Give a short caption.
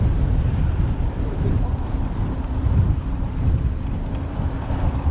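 Steady wind rumble buffeting the microphone of a camera on a moving bicycle, with a faint steady hum underneath.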